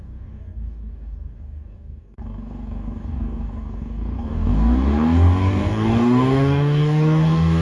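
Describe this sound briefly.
Toyota 1NR-FE 1.3-litre four-cylinder engine free-revving in Park.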